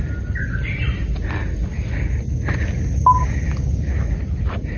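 Summer insects droning steadily at a high pitch, with softer calls repeating about twice a second. A single short, sharp click with a brief beep comes about three seconds in.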